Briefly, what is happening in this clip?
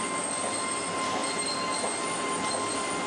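TM382D envelope film-sticking machine running steadily.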